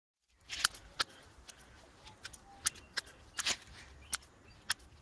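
After about a second of silence, scissors snip at the lower leaves and shoots of tomato plants, giving a series of sharp, short snips spaced roughly half a second to a second apart.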